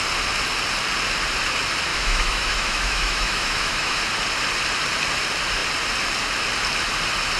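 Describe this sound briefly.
Steady outdoor background hiss with a few brief low rumbles on the microphone and a couple of faint clicks.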